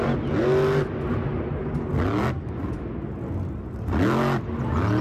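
Blue Thunder monster truck's engine running loud and revving up twice, with rising sweeps about a second in and again near the end.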